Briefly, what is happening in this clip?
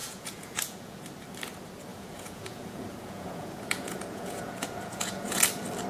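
Folded origami paper crinkling and crackling as fingers pinch and press it into shape, in short sharp snaps.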